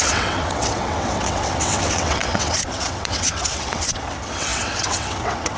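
Knife blade carving a thin wooden stick, a string of short, sharp shaving cuts at uneven intervals.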